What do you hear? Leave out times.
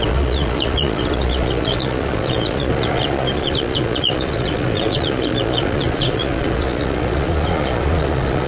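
Baby chicks peeping in a brooder.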